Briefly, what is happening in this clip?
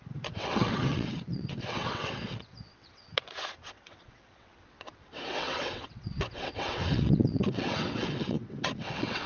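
A double chisel bit file rasping across a chisel saw-chain cutter, steel on steel, filing it square-ground.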